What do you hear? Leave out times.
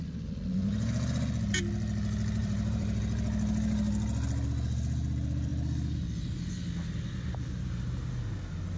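Off-road 4x4 SUV engines running as the vehicles drive up a dirt track and pass close by, the engine pitch rising and falling with the throttle.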